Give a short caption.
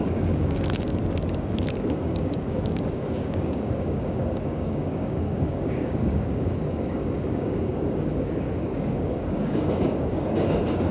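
Inside an R188 subway car on the 7 line, running at speed: a steady low rumble of the wheels on the rails, with a few sharp clicks.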